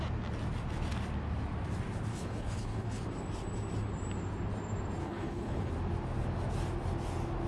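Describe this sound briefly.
Small foam paint roller rubbing wet paint onto a car hood.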